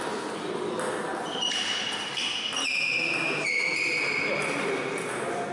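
Table tennis balls clicking off bats and tables across a large hall. A run of sharp hits starts about one and a half seconds in, each leaving a lingering high ringing tone. People talk underneath.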